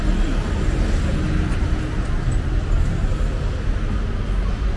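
Busy city street ambience: steady traffic noise with a low rumble.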